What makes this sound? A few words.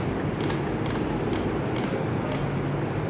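soldering gun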